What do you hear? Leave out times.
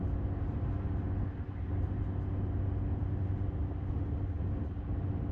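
Mercedes-Benz Citaro bus's OM906hLA six-cylinder diesel engine running at a steady pitch while the bus drives along, heard from inside the passenger saloon.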